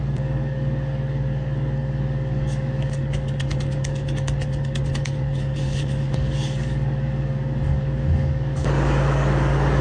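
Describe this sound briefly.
A steady low hum.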